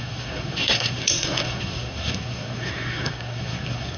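Small wooden inlay pieces are handled and pressed into their recess by hand. Two light clicks come about a second in, the second a sharp tick, then a few faint taps over a low steady room hum.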